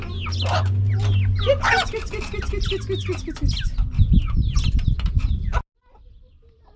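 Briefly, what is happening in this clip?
Domestic hens clucking and calling as they peck at feed, with sharp taps from their beaks on a metal tray and a steady low hum underneath.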